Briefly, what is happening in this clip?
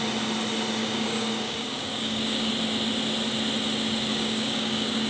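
TIG welding on a titanium exhaust tube: a steady hiss and hum from the arc and shielding gas.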